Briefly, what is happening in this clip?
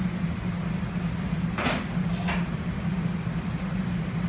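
Steady low hum of commercial kitchen equipment, with scattered clinks and a brief scrape of a metal spoon and tongs against a pan and plates as black risotto and seared scallops are plated.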